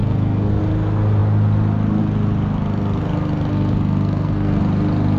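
A small engine running steadily at a constant speed, giving an even, unchanging hum.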